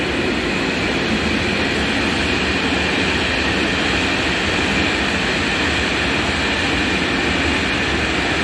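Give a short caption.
Freight train wagons rolling past on the rails: a steady rumble and rolling noise with a faint high whine from the wheels.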